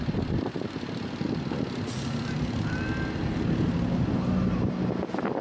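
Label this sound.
vehicle engine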